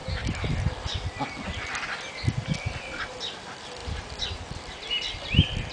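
Two dogs, an Australian Cattle Dog and a Border Terrier, play-fighting on grass: irregular low scuffling thumps as they tussle. Small birds call in the background, and from about four and a half seconds in one bird repeats a short rising chirp two or three times a second.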